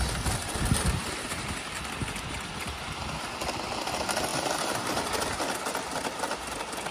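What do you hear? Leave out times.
Electric toy trains running on metal track: a steady mechanical running noise that swells as a train comes near.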